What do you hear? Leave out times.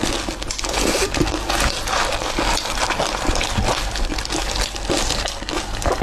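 Close-up crunching of matcha-coated ice being bitten and chewed, a rapid, unbroken run of crisp crunches.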